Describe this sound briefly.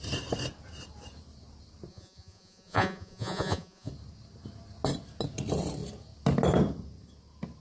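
Dishes and utensils being handled, with scattered clinks and knocks.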